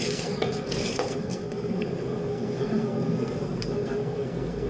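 Washed, drained rice scraped off a bowl with a spoon into a pot of boiling water, then stirred, the water bubbling. A few light knocks of the spoon against the bowl or the pot rim.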